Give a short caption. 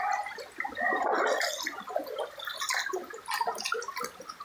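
Shallow stream trickling and gurgling over rocks, with scattered sharp clacks of loose stones underfoot.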